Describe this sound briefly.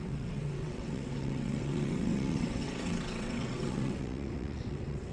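A passing vehicle in the background.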